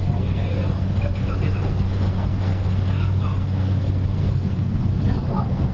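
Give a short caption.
Steady low drone of a Cessna's single piston engine and propeller, heard from inside the cabin.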